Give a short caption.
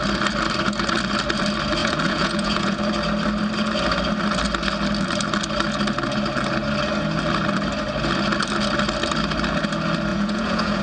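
An off-road vehicle's engine running at speed, heard from on board over a constant rushing noise.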